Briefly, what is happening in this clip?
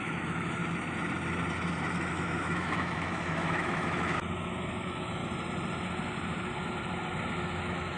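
Kubota rice combine harvester running steadily as it cuts and threshes rice.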